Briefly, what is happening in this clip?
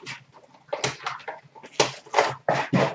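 Hockey card packs and their cardboard box being handled: a run of short, irregular crinkling and rustling noises.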